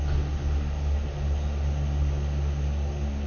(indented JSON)
{
  "title": "Maribor, Pohorje ropeway - ground station",
  "date": "2012-05-28 12:20:00",
  "description": "sound of the Pohorje ropeway ground station, the whole structure is resonating. most arriving cabins are empty, the departing ones are crowded by downhill bikers.\n(SD702, DPA4060)",
  "latitude": "46.53",
  "longitude": "15.60",
  "altitude": "329",
  "timezone": "Europe/Ljubljana"
}